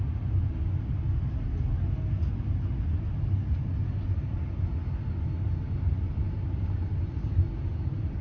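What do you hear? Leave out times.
Steady low rumble inside the cabin of a Boeing 787-9 taxiing, from its engines at low power and the rolling of the wheels.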